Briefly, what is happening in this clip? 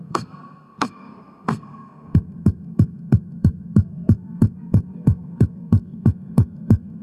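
Human beatboxing through a handheld stage microphone: a quick run of clicks and snares, pitched vocal tones.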